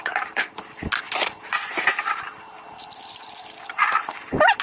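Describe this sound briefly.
Scattered clinks, clicks and knocks of paint cans, a metal stir stick and a plastic mixing cup being handled on a workbench while 2K primer and its reducer are measured and mixed.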